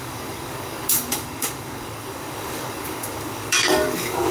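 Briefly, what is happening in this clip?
Steel utensils clinking against a kadai: a few separate sharp metallic clinks.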